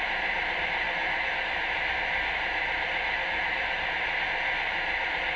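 Steady hum and hiss from a Lionel 57' smoking mechanical reefer car standing on the track with its smoke unit and built-in sound running, unchanged throughout.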